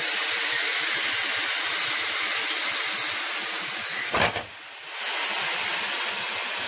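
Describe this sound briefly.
Marinated trout fillet sizzling and steaming on the hot plates of a Tefal electric contact grill: a loud, even hiss.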